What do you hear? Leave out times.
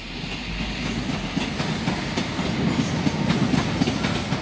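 Passenger train running past on the rails.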